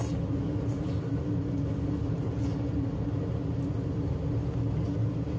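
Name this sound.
hum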